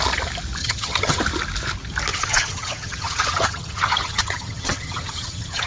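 Shallow muddy stream water splashing and sloshing as children wade through it and grope by hand for fish, in irregular small splashes with one louder splash about four and a half seconds in.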